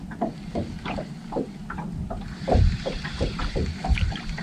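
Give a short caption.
Small waves lapping and slapping against a bass boat's hull in many irregular little knocks, over a low wind rumble.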